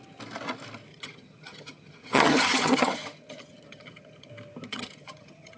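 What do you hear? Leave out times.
Homemade plastic-bottle bird trap snapping shut: light tapping and rustling against the plastic.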